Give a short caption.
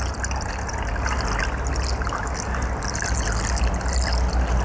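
Water pouring in a steady trickle from a plastic jug into a glass vase packed with stones, with a steady low rumble underneath.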